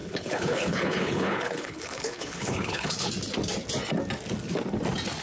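Hands rummaging through a bin of secondhand goods: plastic bags and packaging rustling, with short knocks and clinks of hard items, and other shoppers' voices behind.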